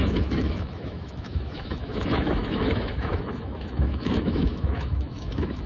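Guinea pig chewing a slice of tomato close to the microphone: an uneven run of small bites and munching.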